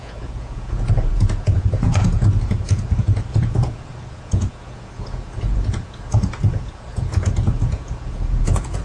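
Typing on a computer keyboard: quick runs of keystrokes with a short lull about halfway through.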